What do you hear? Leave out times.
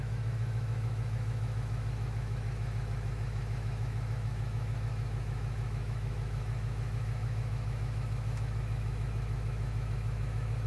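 A 2017 Shelby GT350R's 5.2-litre flat-plane-crank V8 idling steadily, with no revving, heard up close with the hood open.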